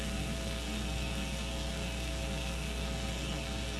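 Steady electrical mains hum, low and buzzy, with a long row of evenly spaced overtones.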